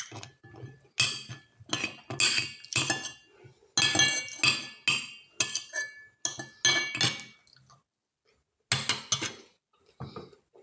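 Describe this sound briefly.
Metal spoon and fork clinking and scraping against a plate while eating rice: many short, sharp clinks at uneven intervals, some briefly ringing.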